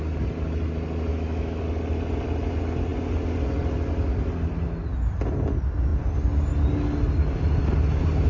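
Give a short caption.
Big-rig diesel engine running under load with its turbo whistling.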